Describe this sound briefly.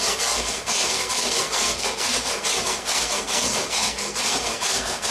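Potatoes being grated on a metal box grater.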